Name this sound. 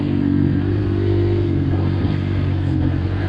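motorcycle engine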